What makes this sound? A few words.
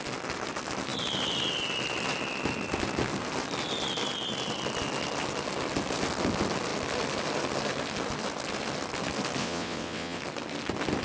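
firecrackers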